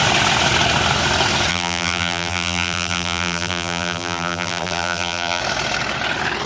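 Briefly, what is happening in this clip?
Two English Electric Class 37 diesel locomotives working hard under power as they pull away, their engine noise fading steadily as the train draws off into the distance.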